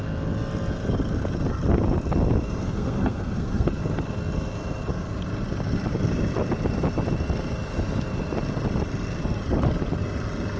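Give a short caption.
A small fishing boat's motor runs steadily while it is under way, with wind buffeting the microphone and waves rushing and splashing against the hull.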